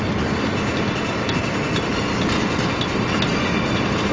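A UD Trucks Quon diesel truck heard from inside its cab while driving: steady engine and road noise, with a few light clicks.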